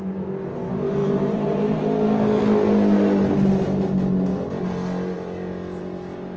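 A motor vehicle passing close by: its engine grows louder to a peak about three seconds in, then fades away.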